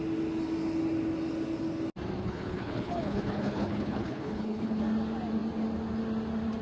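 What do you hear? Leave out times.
Airbus A320 airliner jet engines running as the aircraft moves along the runway.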